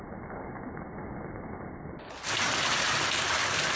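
Hail falling on a garden: a dense patter of hailstones hitting the ground and objects. It is muffled at first, then about two and a half seconds in becomes suddenly louder and brighter.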